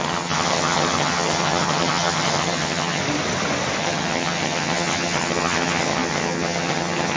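Shallow woodland creek water flowing and rippling over rocks, a steady rushing without a break.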